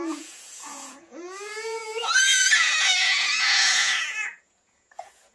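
A young child crying: short whimpering cries, then a rising cry that turns into a loud wail for about two seconds before it stops.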